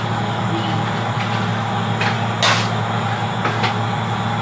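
Kitchen work at a sink over a steady low hum: a few light clicks and one sharper knock about two and a half seconds in.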